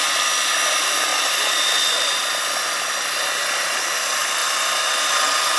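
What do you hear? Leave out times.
Large electric scale model Bell 212 helicopter lifting off and hovering low: a steady electric-motor and gear whine over the hiss of the turning rotor.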